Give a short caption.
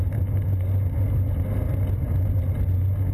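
Riding noise from a bicycle on a paved path: a loud, steady low rumble of wind and road vibration picked up by a seat-post-mounted GoPro Hero 2 camera in its housing.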